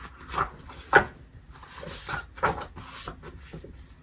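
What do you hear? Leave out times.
Pages of a book being leafed through: scattered soft paper rustles and taps.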